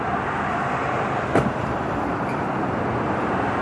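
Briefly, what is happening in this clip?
Road traffic noise: a steady wash of passing-traffic sound.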